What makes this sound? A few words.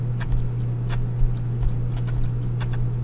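mouse clicks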